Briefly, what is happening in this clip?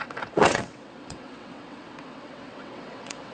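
A quick run of about eight knocks and rattles as a motorhome's sliding window frame is worked loose and pushed out of its wall opening.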